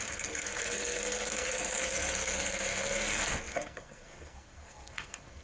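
Industrial lockstitch sewing machine stitching a seam for about three and a half seconds, its motor whine rising slightly in pitch, then stopping. A single sharp click follows about a second and a half later.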